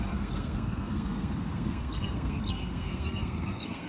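Steady low engine rumble from nearby buses. From about halfway through, a bird gives about five short, falling chirps.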